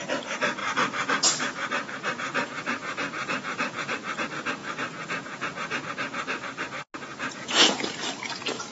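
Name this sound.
dog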